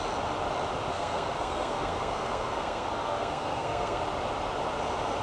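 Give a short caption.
Steady running noise of a lathe and its dust-collection hood, as a small carbide tool makes light cuts on the ends of a spinning aluminum honeycomb and resin pen blank.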